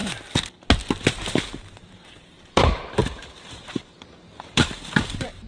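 Axes splitting firewood rounds: four heavy strikes about one to two seconds apart, each followed by a short run of smaller cracks and knocks as the wood splits.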